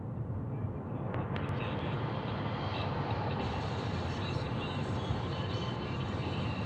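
Road and engine noise inside a moving car's cabin: a steady low rumble, with two faint clicks about a second in.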